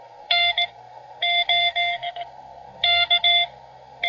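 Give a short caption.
Morse code from a Xiegu X-6100 transceiver's speaker, a single pitched tone keyed in dots and dashes.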